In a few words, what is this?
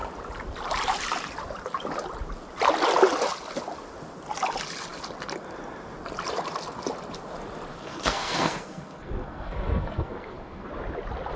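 wading footsteps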